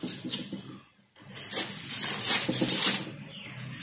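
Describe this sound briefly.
Metal spoon scraping and scooping the flesh out of a halved watermelon rind, an irregular run of scraping strokes with short pauses.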